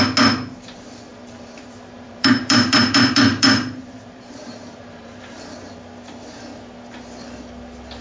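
Copper-faced hammer tapping a phenolic gear blank held in a lathe chuck: two quick runs of five or six sharp taps each, a couple of seconds apart. The blank is being knocked over to cut its runout, read on a dial test indicator.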